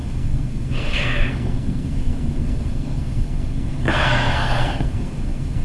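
A distressed young woman's breathing: a short breath about half a second in and a longer sighing breath a little after three and a half seconds in.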